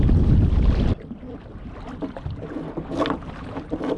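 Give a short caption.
Wind buffeting the microphone over water rushing and splashing along the hull of a small sailboat under way.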